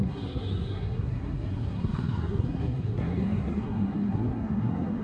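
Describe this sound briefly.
Steady, loud rumble of vehicle engines with a few short, high beeps like horns. The background changes abruptly several times.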